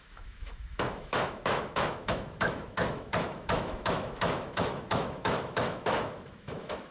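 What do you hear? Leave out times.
Hammer nailing into a wooden roof frame: a few light taps.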